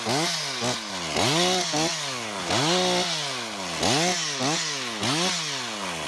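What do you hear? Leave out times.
Stihl 046 two-stroke chainsaw running.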